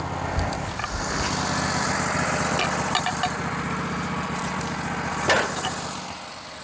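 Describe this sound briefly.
Wood-Mizer LT15GO sawmill's engine running steadily without cutting.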